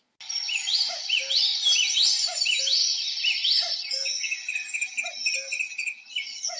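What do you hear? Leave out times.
A common cuckoo calls its two-note 'cuck-oo' again and again, a lower falling pair under a louder, dense chorus of other songbirds' high chirps and rising trills.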